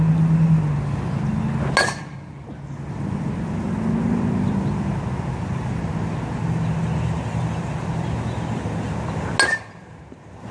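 A metal baseball bat hitting a pitched ball twice, about seven and a half seconds apart, each a sharp ping with a brief ring. A steady low rumble runs underneath.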